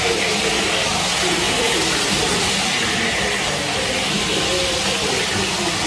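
Beef burger patties frying in a pan on a gas stove: a steady sizzle.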